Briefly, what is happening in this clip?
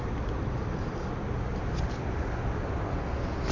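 Steady low outdoor background rumble.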